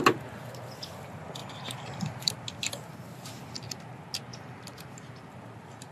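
Light handling noise from wiring a small electrical barrel switch: a short rustle at the start, then scattered small clicks and ticks as wires and terminals are worked into place by hand.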